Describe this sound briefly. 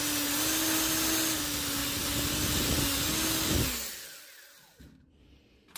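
Electric drill running steadily, widening a drilled hole so a tight bushing will fit.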